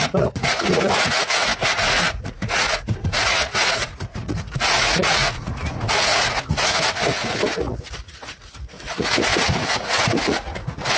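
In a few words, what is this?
screed scraping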